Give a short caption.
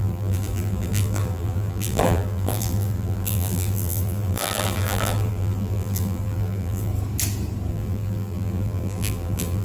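Hands handling stationery.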